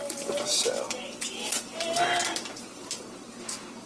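Handling noise as a raw turkey in a plastic bag is worked on by hand: plastic rustling and a few sharp clicks, growing quieter in the last second or so.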